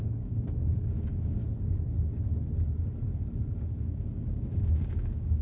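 Van driving on a gravel road: a steady low rumble of engine and tyres.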